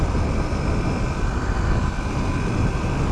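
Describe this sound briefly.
Suzuki DR250 single-cylinder motorcycle being ridden at a steady pace, its engine holding an even note under a heavy rush of wind on the microphone.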